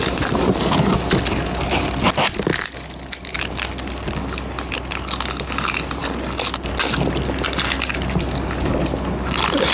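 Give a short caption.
Close-up crunching of crisp fuchka (pani puri) shells being cracked open and bitten, with chewing, in dense irregular bursts.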